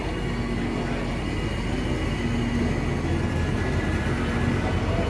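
1971 Plymouth 'Cuda's V8 engine running at low speed as the car rolls slowly past, a steady low drone.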